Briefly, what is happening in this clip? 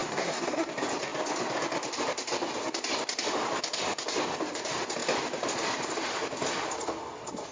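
A passing electric-hauled passenger train rushing by close alongside, heard from the open window of a moving train. Its wheels clatter rapidly over the rail joints.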